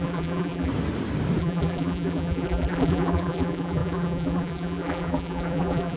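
Heavy rainstorm: steady rain and rushing floodwater over a constant low rumble.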